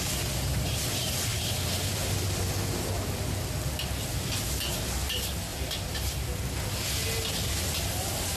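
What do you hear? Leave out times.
Char koay teow frying in a wok: the noodles and egg sizzle while a metal wok spatula stirs and scrapes them.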